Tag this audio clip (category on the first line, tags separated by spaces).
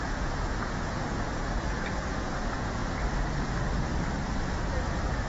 Soundscapes > Nature
alice-holt-forest artistic-intervention Dendrophone modified-soundscape nature phenological-recording soundscape weather-data